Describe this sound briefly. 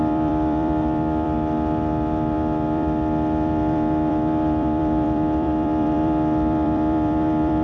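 Airbus A320 cabin noise during the climb after takeoff: the engines' steady drone with many steady tones, the strongest a low hum, over a deep rumble.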